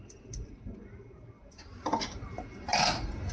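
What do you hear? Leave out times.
Steel spoon and steel dishes clinking a few times.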